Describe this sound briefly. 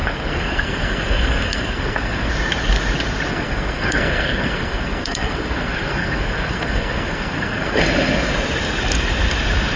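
Underwater ambience.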